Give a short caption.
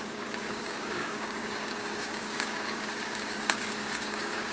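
Cheese frying faintly in a ceramic frying pan, with scattered small crackles over a steady low hum.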